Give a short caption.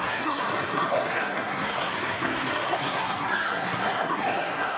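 Footballers' voices calling out and chattering over one another, with the clicking of boot studs on a concrete floor.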